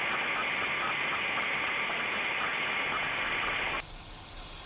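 Loud static hiss, like a detuned TV or radio. About three and a half seconds in it drops suddenly to a quieter hiss with a low hum under it.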